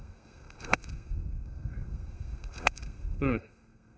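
Golf iron striking the ball and turf once, a sharp crack near the end that takes a divot on a crisp, well-struck shot. A fainter click comes about a second in, under a low steady rumble.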